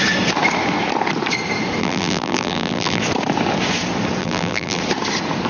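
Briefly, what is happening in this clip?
Tennis rally on a hard court: a serve.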